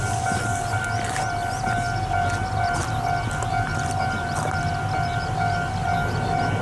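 Japanese railway level-crossing alarm ringing on and on with a steady tone and short regular breaks, warning of an approaching train. Small birds chirp faintly over it.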